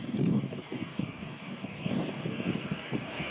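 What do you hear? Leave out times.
Four jet engines of the Boeing 747 Shuttle Carrier Aircraft flying low overhead.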